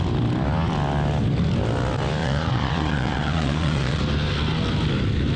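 Several small pit bike engines buzzing and revving up and down as the bikes ride round a dirt track, their pitch rising and falling.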